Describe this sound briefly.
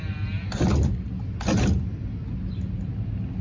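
Milwaukee M18 Hackzall one-handed reciprocating saw cutting into a metal L-bracket held in a bench vise, run in three short bursts: two close together.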